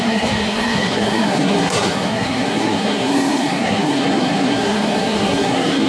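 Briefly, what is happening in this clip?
2012 SMW traction elevator car travelling down its shaft, heard from inside the car: a steady hum from the drive.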